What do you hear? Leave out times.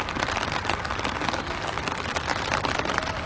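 Steady rain falling.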